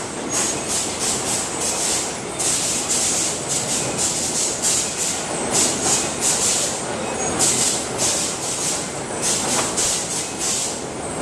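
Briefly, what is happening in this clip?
Oyster processing line running: conveyor machinery with a steady din and oyster shells clattering irregularly as they tumble off the belt into plastic crates.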